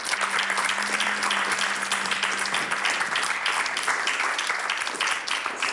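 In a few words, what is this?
audience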